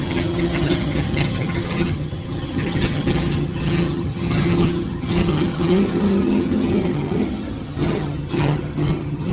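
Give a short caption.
Modified Chevrolet Opala's engine running loudly through its open exhaust at a lumpy idle.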